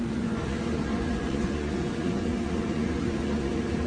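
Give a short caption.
A car's engine pulling hard, heard from inside the cabin.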